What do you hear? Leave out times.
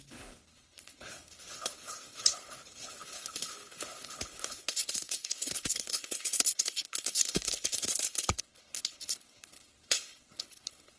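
Sesame seeds and peanuts crackling in hot oil in a pot, with many sharp, irregular pops.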